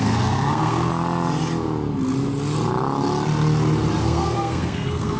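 Engines of old demolition-race cars revving hard, their pitch repeatedly rising and falling as they accelerate and slow on a dirt track.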